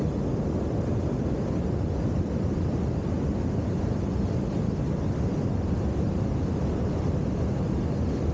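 Hot air balloon's twin-coil propane burner firing in one long continuous blast, a loud steady rush that starts abruptly, heating the air in the envelope.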